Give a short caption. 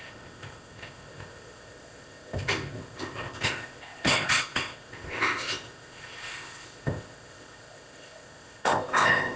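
Kitchen clatter of metal and dishes: scattered knocks.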